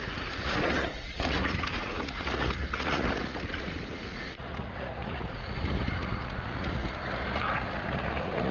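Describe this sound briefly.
Wind rushing over the microphone with rough, rattling trail noise from a mountain bike being ridden at speed.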